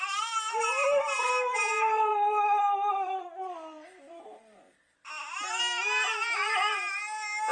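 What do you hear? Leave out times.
Siberian husky howling and 'talking' in three long, drawn-out calls whose pitch wavers up and down.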